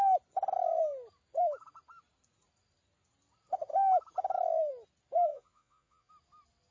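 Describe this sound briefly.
Spotted dove and zebra dove cooing.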